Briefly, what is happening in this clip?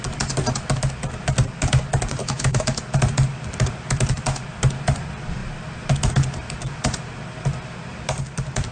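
Typing on a computer keyboard.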